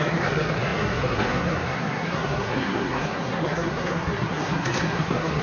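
Steady drone of sugar-mill machinery and yard engines running, a low hum under a constant noisy wash, with a few faint clicks and one sharp knock about four and a half seconds in.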